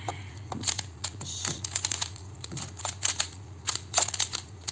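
FanXin Pyraminx puzzle being turned by hand in a scramble: irregular clicking and clacking of its plastic pieces as the layers and tips are twisted, over a steady low hum.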